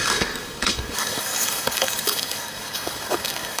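Wooden beehive outer cover being lifted off and set down against the next hive: one sharp knock about a second in, then a few lighter clicks and knocks.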